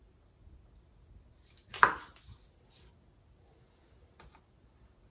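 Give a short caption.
Chef's knife slicing through a stick of butter and knocking on the cutting board.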